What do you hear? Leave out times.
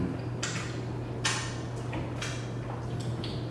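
Eating sounds from king crab legs: a string of about ten short, irregular clicks and crackles of shell being handled and mouth sounds, over a low steady hum.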